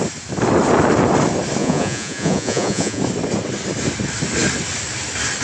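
Freight train of open gondola wagons rolling past close by: a continuous rumble and clatter of wheels on the rails, loudest in the first couple of seconds and then easing a little.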